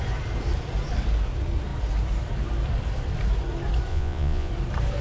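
Steady low rumble of wind buffeting the microphone on a moving bicycle.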